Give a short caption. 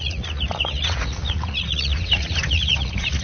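A flock of baby chicks peeping: many short, high peeps overlapping without a break, each falling in pitch, with a couple of brief knocks.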